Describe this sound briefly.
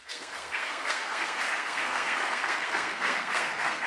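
Audience applauding.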